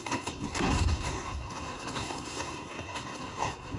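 Plastic bag crinkling and foam packing blocks rubbing and knocking as a boxed figurine is pulled out, in irregular crackles with one louder knock about a second in.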